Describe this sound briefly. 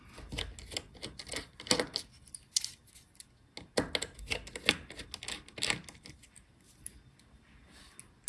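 Scattered small clicks and taps of a screwdriver and hands working the hinge screws on a laptop's metal and plastic chassis.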